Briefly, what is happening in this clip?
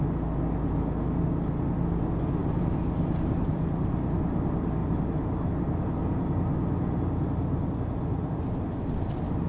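Isuzu Erga (PKG-LV234N2) city bus's six-cylinder diesel engine and running gear under way, heard from inside the cabin.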